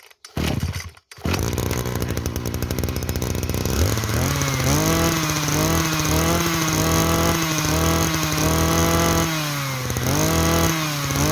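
26cc two-stroke brush cutter engine starting up, catching about a second in and idling. It is then revved and held high for several seconds, drops back, and is blipped up and down a few more times near the end.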